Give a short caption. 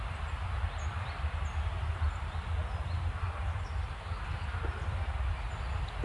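Snowy park ambience: a steady low rumble and grainy hiss, with a few short, faint high-pitched bird chirps scattered through it.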